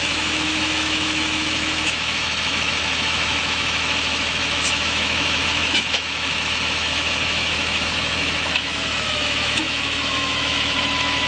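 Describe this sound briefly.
Heavy military truck diesel engines running steadily, a constant low drone.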